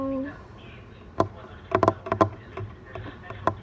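A voice holding one sung note that ends about half a second in, followed by a scattering of short, sharp taps.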